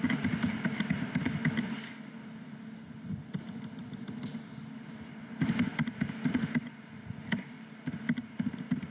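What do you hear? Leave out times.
Typing on a computer keyboard in short bursts of keystrokes.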